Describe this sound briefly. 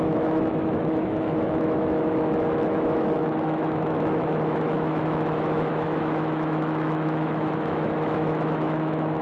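Model aircraft's motor and propeller, recorded from on board, running steadily under power over a constant rush of air.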